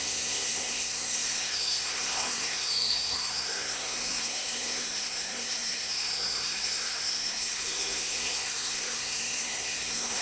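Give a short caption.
Small RC foam airplane's electric motor and propeller running, its whine rising and falling in pitch again and again with the throttle as it hovers nose-up and climbs.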